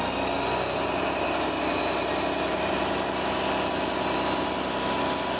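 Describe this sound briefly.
Heavy construction machinery engine running steadily, its pitch changing at a couple of points.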